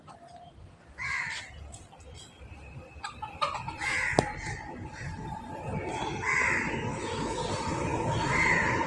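A bird calling repeatedly, short calls a couple of seconds apart. A steady drone starts about three seconds in and grows louder toward the end.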